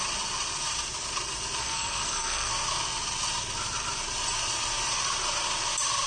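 Small 12 V DC gear motors driving a conveyor belt, running with a steady mechanical whir and rattle. Near the end come two sharp clicks in quick succession.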